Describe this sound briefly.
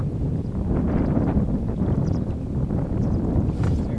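Wind rumbling on the microphone.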